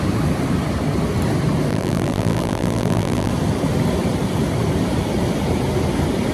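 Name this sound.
stream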